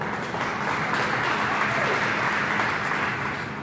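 An audience applauding, the clapping building up within the first second, holding steady, then easing off near the end.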